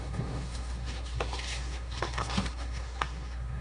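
Light rustles and soft taps of cardstock box pieces being handled and pressed together on a cutting mat, a few faint ticks scattered through, over a steady low hum.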